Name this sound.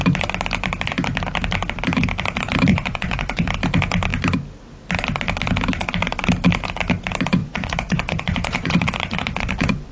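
mechanical keyboard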